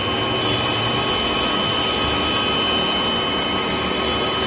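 Steady rushing noise of a running fan, with faint steady high whines over it.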